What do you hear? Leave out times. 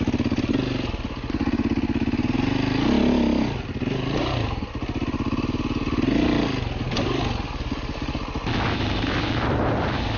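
Beta RR 450 four-stroke single-cylinder enduro dirt bike running under way, heard from the rider's seat. The revs climb and drop again and again as the throttle is worked.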